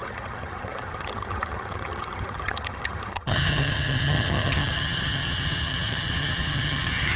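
Airport apron ambience. First a soft hiss with scattered light ticks, then, from a cut about three and a half seconds in, the loud steady hum and whine of parked airliners' turbines running.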